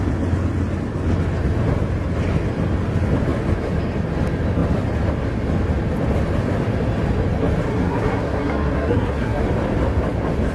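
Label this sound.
freight train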